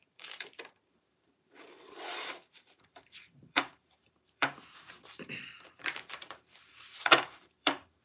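A deck of reading cards shuffled by hand: rustling, scraping swishes of cards sliding against each other, broken by several sharp taps, the loudest near the middle and towards the end.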